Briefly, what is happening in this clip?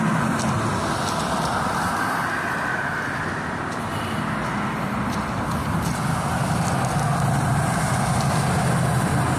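Diesel locomotives of a stopped freight train idling, led by a GE AC44C6M: a steady low engine rumble. Road traffic swells in and out over it a couple of times.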